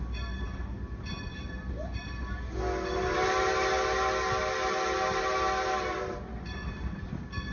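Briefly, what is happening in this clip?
Strasburg Rail Road No. 90's steam whistle, heard from a passenger coach, blowing two long blasts, a short one and a long one: the grade-crossing signal. Underneath is the steady rumble and click of the coach's wheels over the rail joints.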